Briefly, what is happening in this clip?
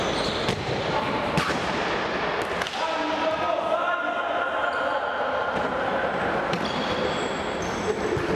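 Futsal being played in an echoing gym hall: the ball thudding off feet and the wooden floor, players shouting to each other, and short high shoe squeaks on the floor.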